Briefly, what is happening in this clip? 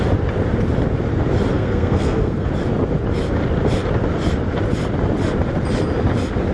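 Wind rushing over the microphone and tyre noise from a bicycle descending at about 55–60 km/h, a loud steady rush with faint irregular ticks and rattles over it.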